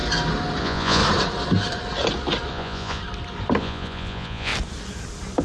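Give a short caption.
A dog rolling and wriggling on its back on wooden decking: scuffing of fur and paws on the boards.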